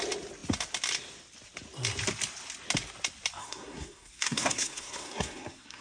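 Climbing a steep aluminium ladder with a rope handline: irregular knocks and clicks of boots and hands on the metal rungs and rope, with rustling between them.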